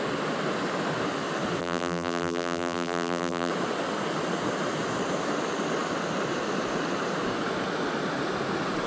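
Clear mountain river flowing over rocks and shallow riffles: a steady rush of running water.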